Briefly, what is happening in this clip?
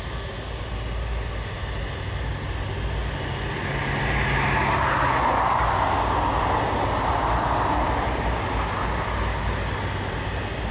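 Airbus Voyager KC3 tanker taxiing at low power, its engines giving a steady distant hum and rumble.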